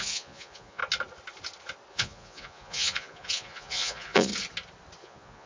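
Socket ratchet clicking in short spells as the clutch pressure plate bolts are undone, with a short falling squeak about four and a half seconds in.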